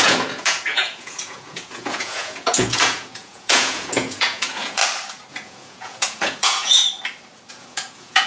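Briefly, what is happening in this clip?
Thin 3D-printed PLA wing shell being bent and broken apart by hand.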